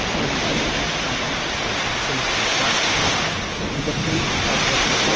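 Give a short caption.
Heavy rain and strong cyclone wind, with wind buffeting the microphone: a dense, steady rushing noise that changes in tone a few times.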